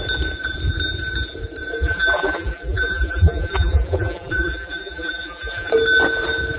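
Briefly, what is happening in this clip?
Sheep bells on a grazing flock, ringing and jingling on and off as the sheep move, with low rumbling now and then.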